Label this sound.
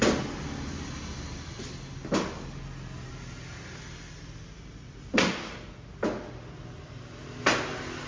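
knocks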